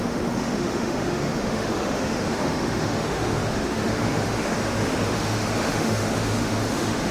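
Steady idling hum of electric commuter trains standing at a platform, their auxiliary equipment and air conditioning droning at a low pitch under an even rushing hiss.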